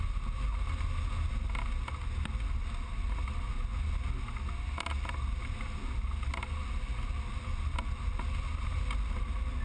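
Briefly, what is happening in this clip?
Wind buffeting the microphone of a camera on a hang glider in flight: a steady, loud low rumble of airflow.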